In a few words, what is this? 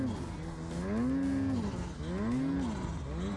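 snowmobile engine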